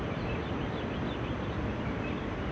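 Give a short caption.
Steady outdoor ambience, a continuous low rumble, with faint small bird chirps scattered throughout.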